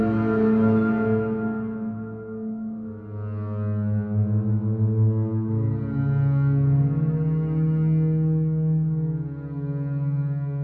Michele Spanghero and Patrick McGinley play a double bass in an abandoned nuclear missile bunker in eastern Latvia.
22 October 2008, 00:58